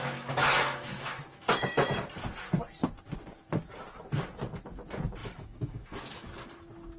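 A loud burst of noise, then a fast, uneven run of heavy thumps and bangs that thins out toward the end: someone scrambling away across wooden attic floorboards.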